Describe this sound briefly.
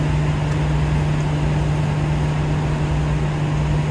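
A steady mechanical hum: one constant low tone with a throbbing rumble beneath it and an even hiss over the top, unchanging throughout.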